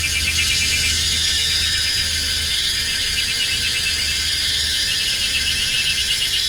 水上巷, Puli Township - Cicadas cry
Cicadas cry, Traffic noise
Nantou County, Puli Township, 水上巷, June 2015